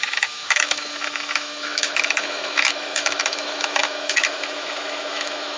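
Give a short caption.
Hand screwdriver backing out small screws from an all-in-one computer's stand mount: scattered light clicks and ticks of the bit and screws.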